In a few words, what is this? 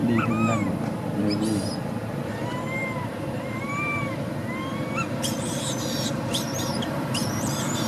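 monkey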